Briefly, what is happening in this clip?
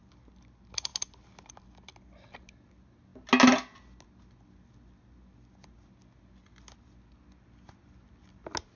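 Metal clinks and clanks from taking the blade off an Echo edger: a socket wrench on the blade bolt and the washer and blade being handled. The clinks come one at a time, with a handful of louder clanks spread through.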